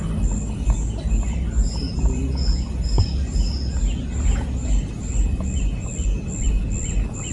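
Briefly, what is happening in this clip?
Wildlife from the riverside forest.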